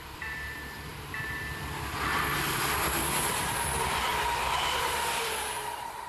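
A level-crossing warning signal beeping in short pulses about once a second, then covered as a regional train passes close by, loud and rumbling, its wheels on the rails giving a steady ringing tone. The train noise cuts off sharply near the end.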